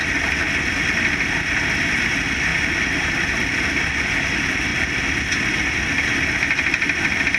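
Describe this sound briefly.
Dirt-track factory stock race car's engine running hard at racing speed, heard from inside the car.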